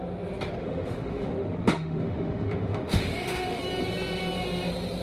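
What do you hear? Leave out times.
Long Island Rail Road M7 railcar toilet flushing.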